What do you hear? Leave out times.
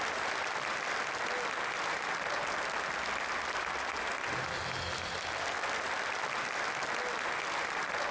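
Large audience applauding steadily: a dense, even clatter of many hands clapping. The band's last notes cut off just as it begins.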